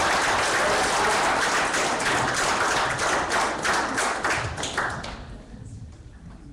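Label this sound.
applause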